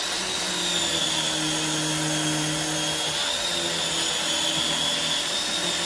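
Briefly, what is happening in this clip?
Dyson DC21 Motorhead canister vacuum running, its motorized powerhead pushed back and forth across a rug. A high motor whine wavers up and down in pitch with each stroke over a lower hum.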